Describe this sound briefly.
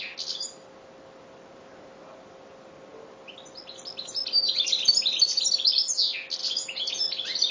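Goldfinch mule (goldfinch × canary hybrid finch) singing.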